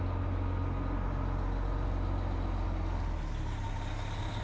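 Heavy diesel engine idling, a loud, steady, deep hum.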